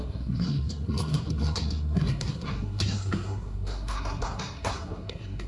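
Scattered light clicks, taps and rustles of small camera accessories being handled, a small LED light panel among them, over a low steady hum.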